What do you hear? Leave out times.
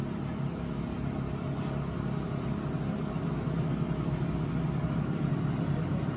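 A steady low mechanical hum that holds an even level without pausing.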